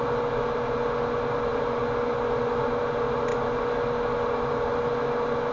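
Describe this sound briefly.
Steady whir of a small electric fan motor with a constant humming tone.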